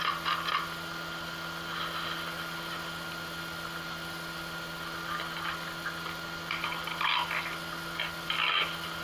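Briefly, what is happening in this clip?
Amazon parrot making short, rough croaking calls in several clusters, over a faint steady hum.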